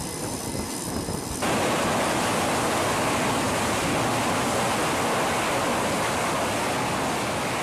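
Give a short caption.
Carrier flight-deck jet-engine noise.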